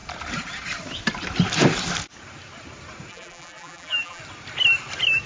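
A brief rushing, splashy noise in the first two seconds, then an animal calling near the end: five short, high chirps in quick succession, each falling in pitch.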